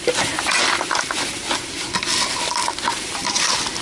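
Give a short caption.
Puffed rice being stirred and tossed on a metal plate: irregular dry rustling scrapes and clicks.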